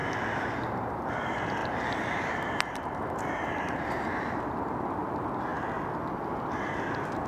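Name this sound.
bird calls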